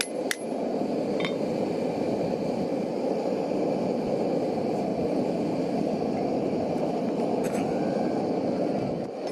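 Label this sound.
hammer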